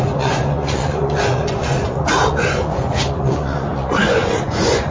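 A person breathing hard from exertion during burpees, with quick puffs of breath and a couple of short grunts.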